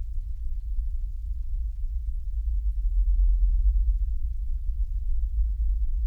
Hastedter Osterdeich, Bremen, Germany - Metal enclosure
Recording the sounds from a contact microphone on a metal enclosure, picking up the reverb of water flowing through the channels of a hydroelectric power plant.